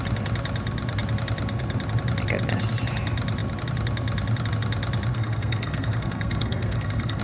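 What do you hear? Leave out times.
Ashford Elizabeth II spinning wheel running steadily under treadling while plying, the turning wheel, flyer and bobbin giving a continuous even whir with a low hum.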